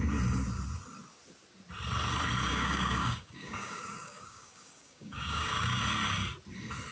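A man snoring in his sleep, a rasping snore about every three seconds, each followed by a softer breath.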